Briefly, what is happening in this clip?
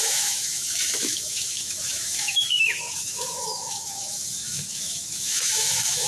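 Tall grass and weeds rustling and snapping as they are pulled up by hand, in repeated bouts.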